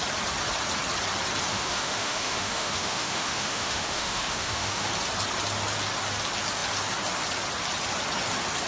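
Heavy rain pouring down in a dense, steady hiss. It cuts off suddenly near the end.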